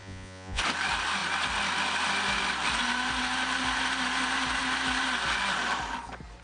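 Countertop blender motor running at full speed, puréeing spinach leaves with water. It switches on suddenly about half a second in, its pitch steps up partway through, and it winds down near the end.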